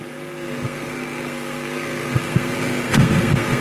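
Steady hum from the microphone sound system, several even tones at once, slowly growing louder, with a few faint knocks and a click about three seconds in.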